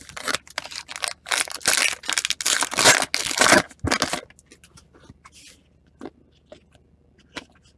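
A foil trading-card pack (a 2019 Topps Series 1 silver pack) being torn open, a quick run of crinkles and rips that is loudest about two and a half to three and a half seconds in and stops about halfway through, followed by a few faint ticks.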